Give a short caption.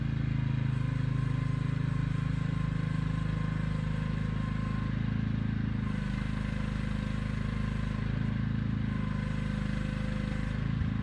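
AGT QH12R mini excavator's engine running steadily as the machine works, its note shifting slightly several times through the stretch.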